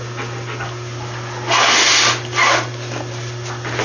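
A dog pulling a tissue out of a tissue box with its mouth: a papery swish about two seconds in, then a shorter second swish.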